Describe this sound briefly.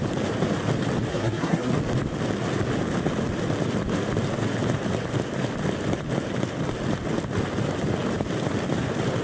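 Crowd applauding: many hands clapping in a dense, steady crackle.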